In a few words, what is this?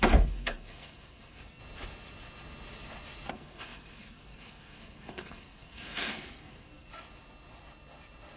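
footsteps, door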